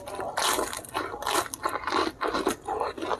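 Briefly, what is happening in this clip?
Close-miked eating of a meal of raw vegetables and fried chicken: crunchy bites and chewing.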